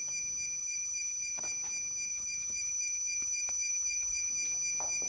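Steady high-pitched whine, with a few faint knocks and footsteps scattered through it.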